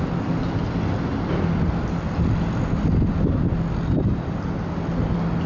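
Engine of a small trash skimmer boat, rated 62 hp, running steadily: a low, even hum over a rumble.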